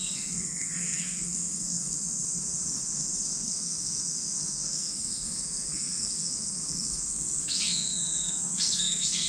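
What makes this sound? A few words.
insect chorus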